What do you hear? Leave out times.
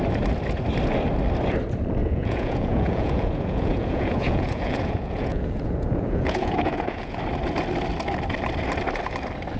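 Downhill mountain bike descending a loose dirt and gravel trail: continuous tyre rumble over stones and ruts with frequent knocks and rattles from the bike.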